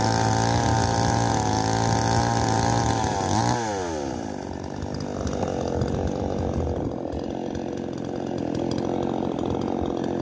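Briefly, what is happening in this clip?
Gasoline chainsaw cutting firewood logs at full throttle.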